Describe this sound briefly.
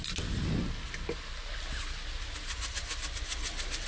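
Cookware and utensils knocking, clicking and scraping during stir-fry preparation.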